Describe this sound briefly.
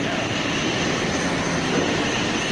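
CNC-controlled 350-ton horizontal hydraulic wheelset press running, pressing a railway wheel onto its axle.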